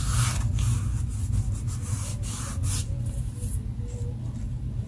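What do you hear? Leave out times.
Hands rubbing and pressing a glued sheet of mulberry paper flat onto a journal page: faint dry paper rustling in a series of short strokes.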